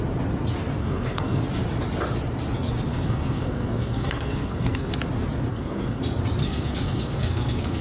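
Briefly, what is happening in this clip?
Paper bag crinkling and rustling with sharp clicks as it is lowered over a cat's head.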